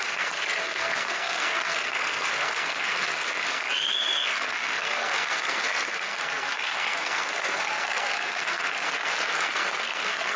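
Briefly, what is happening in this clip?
Audience applauding steadily, a dense crackle of many hands clapping.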